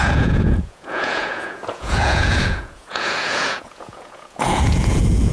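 A man breathing heavily through his nose close to the microphone while straining at a task by hand: three loud exhales about two seconds apart, with quieter inhales between them.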